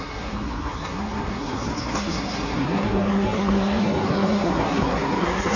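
Road traffic outdoors: a steady engine hum that swells as a vehicle passes through the middle, with a short run of bird chirps about one and a half seconds in.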